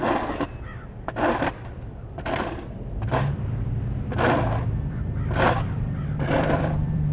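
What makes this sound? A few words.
snow shovel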